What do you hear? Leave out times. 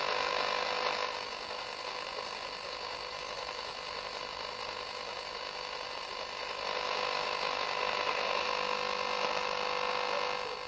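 AM radio receiver tuned across the medium-wave band between stations, giving static hiss with steady whistles and hum from weak, overlapping stations. The noise changes character at a few points as the tuning steps to new frequencies.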